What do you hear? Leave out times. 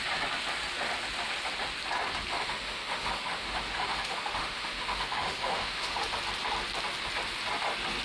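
Steady rain falling during a thunderstorm, with many separate drops tapping close by.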